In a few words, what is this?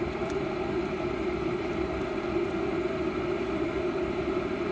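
mixing bowl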